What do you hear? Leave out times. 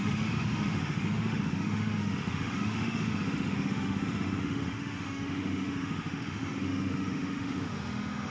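Small motorcycle and scooter engines running at low speed as they ride through shallow floodwater, a steady engine sound throughout.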